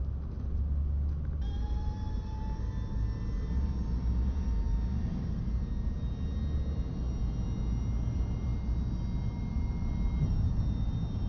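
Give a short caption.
Electric-hydraulic tipper pump on a Ford Transit caged tipper whining steadily as it raises the tipper body.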